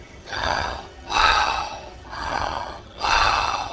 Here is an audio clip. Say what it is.
Sound effects > Human sounds and actions
Breathing in and out